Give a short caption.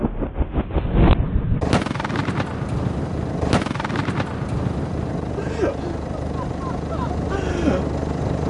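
Petrol-and-expanding-foam fireball burning with dense crackling and popping.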